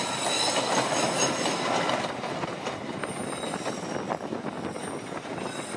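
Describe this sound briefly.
Chicago 'L' elevated train running along the elevated tracks, steel wheels squealing on the rails in thin high tones over a steady running noise.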